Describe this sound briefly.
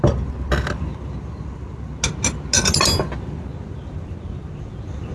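Light clinks and knocks of flowerpots and gardening tools being handled during repotting.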